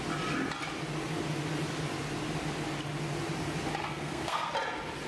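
A steady mechanical hum with a constant hiss over it, like a motor running.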